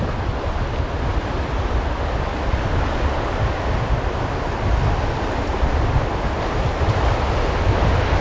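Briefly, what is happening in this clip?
Rushing whitewater of a river rapid, with wind buffeting the microphone in a low rumble.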